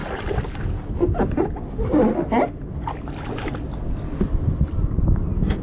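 Water lapping and sloshing against a kayak hull, with scattered small knocks and clicks. There is a short, louder sound about two seconds in.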